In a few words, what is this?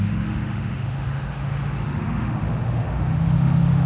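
vehicle engine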